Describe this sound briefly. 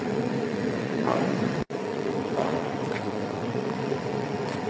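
Steady mechanical drone of a purse seiner's engine and net-hauling gear running while the net is hauled aboard.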